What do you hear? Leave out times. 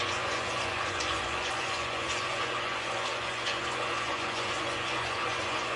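Overhead rain shower running steadily, water spraying and splattering with small scattered drips, over a faint steady hum.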